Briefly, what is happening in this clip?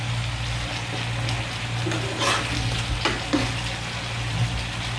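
Chicken, potato and carrot pieces sizzling steadily in a frying pan while a spatula stirs them, with scattered clicks and scrapes of the spatula against the pan.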